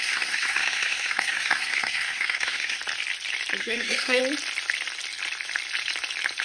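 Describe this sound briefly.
Whole spices (cumin seeds, black seeds, cardamom pods, bay leaves and cinnamon sticks) sizzling and crackling steadily in hot oil as they temper.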